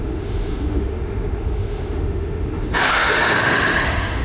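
Compressed air venting from a stopped Keikyu 600-series train: a sudden loud hiss about two and a half seconds in that fades away over about a second and a half, over a low steady background.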